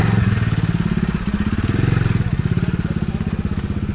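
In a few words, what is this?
motorcycle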